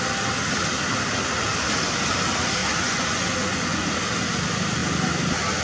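Diesel engine of a CAT 320D L long-reach hydraulic excavator running steadily under digging load, swelling briefly louder about four and a half seconds in.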